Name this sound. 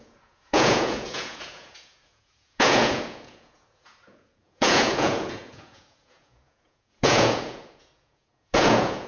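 door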